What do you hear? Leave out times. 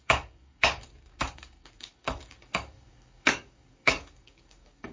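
A hammer striking a large stone to trim it.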